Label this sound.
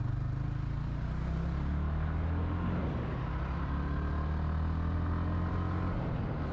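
vehicle traffic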